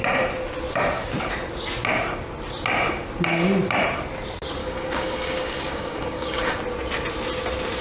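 Kitchen knife chopping mushrooms on a wooden cutting board: about six sharp knocks of the blade on the board, spaced roughly a second apart, in the first half, then fainter.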